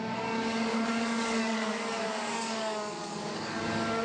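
Racing kart engines at high revs passing at speed, their pitch dropping as they go by, about half a second in and again near the end.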